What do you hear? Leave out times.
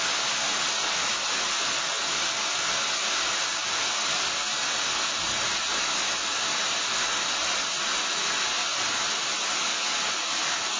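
Steady, loud hiss of air blowing from cooling nozzles aimed at the rotating friction stir welding tool as it welds aluminium plate, with faint steady machine tones underneath.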